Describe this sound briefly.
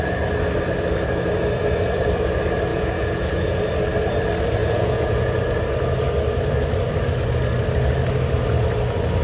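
Garden-railway model train passing: a Southern Pacific-painted diesel locomotive hauling double-stack container cars along the track with a steady mechanical hum and rolling rumble.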